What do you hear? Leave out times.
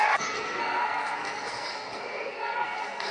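Basketball game sounds in a sports hall: a ball bouncing on the wooden court amid players' and spectators' voices.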